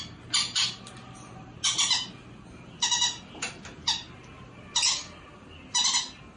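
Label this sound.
conure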